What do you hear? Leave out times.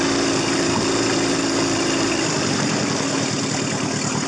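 1999 Mariner 15 hp short-shaft outboard idling steadily.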